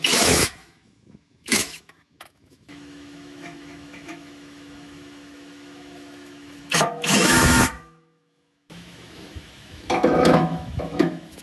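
Cordless impact driver hammering on the bolts of a planer's gearbox cover in two loud bursts, a short one at the start and a longer one of about a second partway through, with a quieter steady hum between them. A few knocks of metal near the end.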